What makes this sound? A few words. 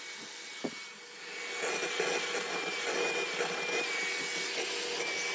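vacuum cleaner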